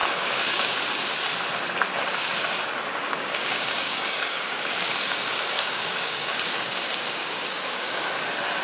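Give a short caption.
Mullu murungai vada (drumstick-leaf and rice-flour patty) deep-frying in hot oil in a kadai.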